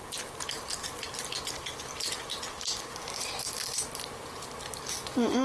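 Close-miked crunching and chewing of crisp, browned grilled cheese, heard as a scatter of short sharp crackles. A brief vocal sound comes near the end.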